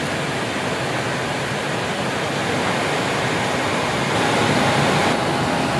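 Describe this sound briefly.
Steady rushing airflow noise on an airliner's flight deck in cruise, a smooth even hiss that shifts slightly in level a few times.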